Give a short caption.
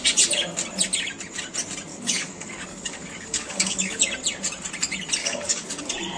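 Budgerigars chattering and warbling: a rapid, continuous stream of short high chirps and squawks.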